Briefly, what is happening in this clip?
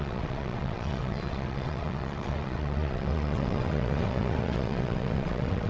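Interior running noise of a MAN Lion's City A22 Euro 6 diesel bus under way on a wet road: a steady low engine drone with tyre noise.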